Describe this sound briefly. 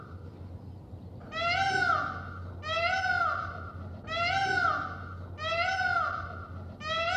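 Peacock (Indian peafowl) giving its loud, meow-like call again and again.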